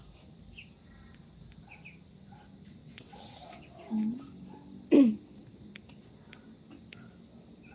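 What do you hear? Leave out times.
Crickets chirping in a steady, rapidly pulsing high trill, with scattered small chirps.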